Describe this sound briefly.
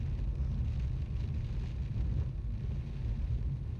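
Steady low rumble inside a Saturn car driving on a wet road in heavy rain: engine and tyre noise, with rain on the windshield.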